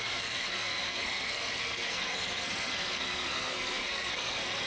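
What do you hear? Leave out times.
Band sawmill cutting lengthwise through a squared teak beam: the blade and its motor run with a steady, high-pitched whine and hiss.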